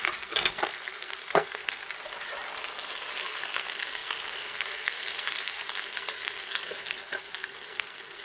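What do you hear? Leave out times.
Sliced zucchini and carrots sizzling in hot olive oil in a cast-iron pot as they are stirred.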